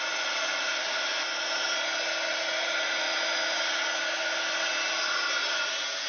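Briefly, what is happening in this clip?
Embossing heat gun running steadily, blowing hot air to melt and set silver embossing powder.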